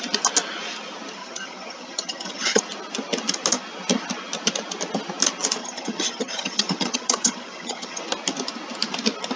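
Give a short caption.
Typing on a computer keyboard: irregular clicking keystrokes with short pauses between bursts.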